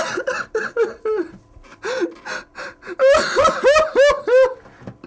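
A man sobbing: short gasping sobs at first, then about three seconds in, a string of five loud wailing sobs, each rising and falling in pitch.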